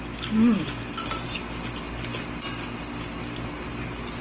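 Spoons and chopsticks clinking lightly now and then against ceramic soup bowls while people eat, with a short voiced sound from one of the eaters about half a second in, the loudest moment.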